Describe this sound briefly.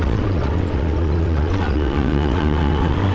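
Can-Am Maverick X3 side-by-side's turbocharged three-cylinder engine running while driving, holding a fairly steady note that jumps abruptly to a different pitch several times where shots are cut together.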